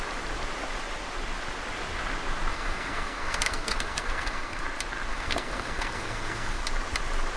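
Wind rumbling and buffeting on the microphone of a handheld camera, with scattered clicks of footsteps on a dirt path.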